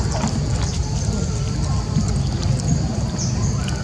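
Outdoor background with faint distant voices, a steady high-pitched hiss and a few soft clicks; there is no clear call from the monkey.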